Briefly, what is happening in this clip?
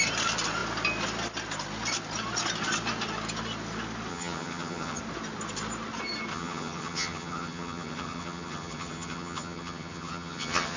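Heavy vehicle's engine running steadily at an even speed, with scattered light clicks over it.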